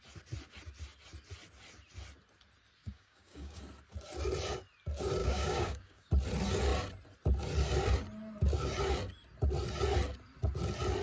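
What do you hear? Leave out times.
The rusted steel blade of a pair of grass shears is being scrubbed by hand against a wooden board to take off the rust. It starts with light, quick sandpaper strokes.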